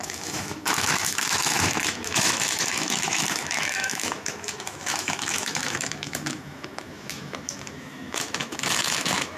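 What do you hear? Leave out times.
Packaging crinkling as it is handled and opened by hand, in two long spells of crackling with a short lull between them.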